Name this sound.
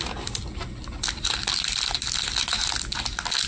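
foil wrapper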